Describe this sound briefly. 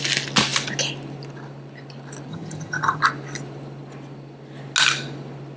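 Rustling and clicking of small gift packaging being handled and opened.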